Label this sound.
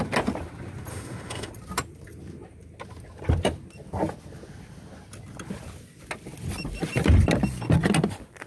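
footsteps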